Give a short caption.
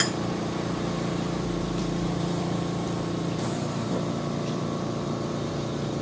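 A steady machine hum with light eating sounds over it.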